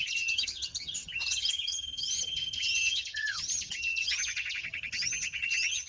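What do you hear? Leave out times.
A dense, continuous chorus of many small songbirds chirping and twittering rapidly, mixed as a bird-luring (pikat) recording. A short held whistle recurs a few times, and now and then a single whistle drops in pitch.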